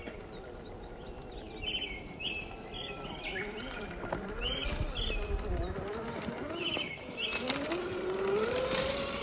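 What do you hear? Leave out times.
Electric motor of an RC rock crawler whining, its pitch rising and falling with the throttle, with an occasional knock.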